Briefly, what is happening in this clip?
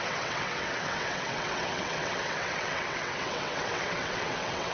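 Boeing 747-400 jet engines passing low on landing approach.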